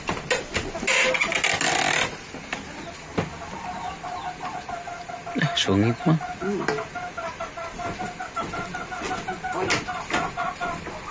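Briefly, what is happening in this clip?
A hen clucking in long runs of quick, evenly spaced pitched pulses.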